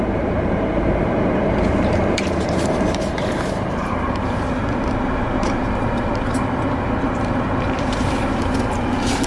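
Car cabin noise: a steady hum of engine and road noise heard from inside the car, with a few light clicks.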